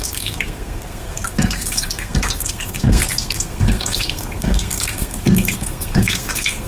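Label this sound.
hand mixing meat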